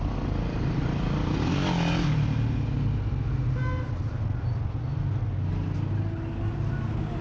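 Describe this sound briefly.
Motor vehicle engine running with steady low road rumble.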